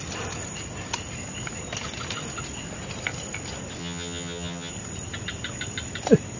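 Insects droning with one steady, high, even tone, over scattered faint clicks. Near the end comes a quick run of ticks and a brief falling sound.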